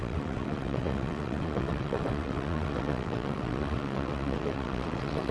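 Electric commuter train running along a railway bridge, a steady rumble of wheels on the track.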